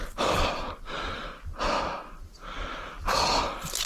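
A man breathing in pain: a few quiet, heavy sighs and breaths, each about half a second long, with a longer pause before the last one. He is hurting after slamming his groin when his foot slipped off the pedal.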